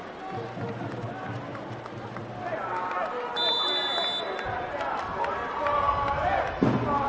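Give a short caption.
Low murmur of crowd voices in an indoor sports hall.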